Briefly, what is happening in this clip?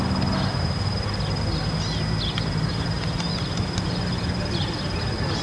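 Steady low hum of an idling engine.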